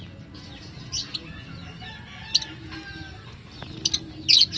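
Bantam chickens clucking, with many short high chirps and a louder burst of sharp calls about four and a half seconds in.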